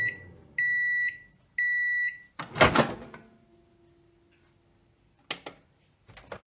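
Microwave oven sounds: the running hum winds down and falls in pitch, then the oven gives three beeps to signal the end of cooking. About two and a half seconds in, the door pops open with a loud clunk, followed by a faint hum and two short clicks near the end.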